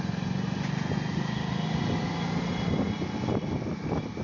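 Motorcycle engine running steadily while riding along, a low hum over a broad rush of road and wind noise, with a few light knocks in the second half.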